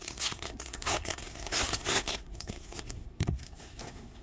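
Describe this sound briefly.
Foil trading-card pack wrappers crinkling and tearing as packs are opened and handled, in repeated irregular bursts.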